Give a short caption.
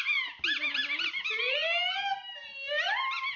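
French bulldog puppy whining in repeated high-pitched squeals that glide up and down, excited by a chew toy held just out of reach in its package.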